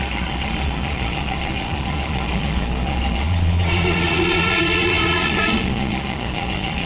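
Steady low machine hum, with a pitched horn-like tone that comes in about four seconds in and lasts roughly two seconds.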